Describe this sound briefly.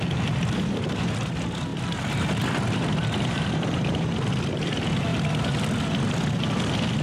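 Many motorcycle engines running together, a loud, steady rumble.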